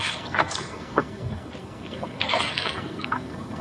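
Hooked peacock bass thrashing at the water's surface on the line, with a loud splash at the start and several smaller splashes after it.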